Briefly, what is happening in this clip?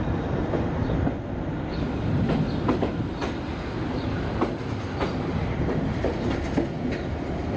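Train cars rolling along the track, the wheels clicking over rail joints in a long run of sharp knocks over a steady rumble.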